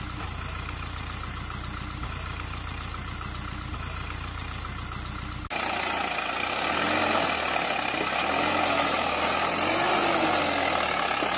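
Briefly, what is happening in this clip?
Tractor engine sound, running steadily.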